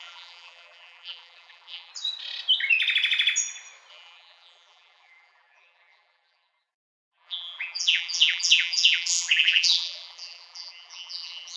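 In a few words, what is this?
bird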